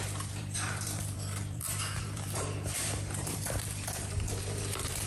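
Parrots picking at a fresh corn plant: faint scattered beak clicks and leaf rustles, with a few sharper clicks, over a low steady hum.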